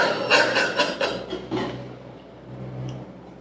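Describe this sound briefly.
A woman crying with emotion.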